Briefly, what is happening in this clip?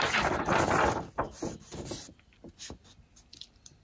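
Paper being handled: book pages and loose paper inserts rustling and sliding in a few short bursts.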